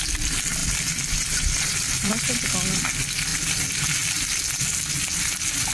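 Chicken pieces frying in hot oil: a steady sizzle with fine crackling.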